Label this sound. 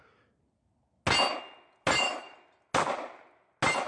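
pistol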